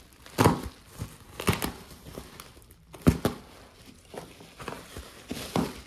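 Plastic bubble wrap crinkling and rustling as it is handled and pulled open, with several sharper crackles.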